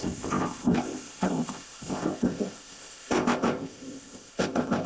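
Wooden spatula scraping and knocking against a frying pan as chopped onions are stirred while they sauté, over a faint sizzle. Two quick runs of sharper scrapes come in the second half.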